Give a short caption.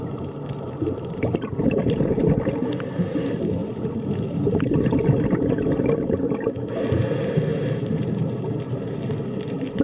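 Underwater sound of scuba diving: a steady bubbling rumble from divers' exhaled air.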